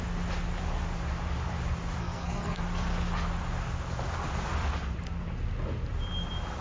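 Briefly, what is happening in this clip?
A car's engine running at low speed as the car rolls slowly over an icy, snow-covered driveway: a steady low rumble and hum with rough tyre noise, and a faint high whine through much of it.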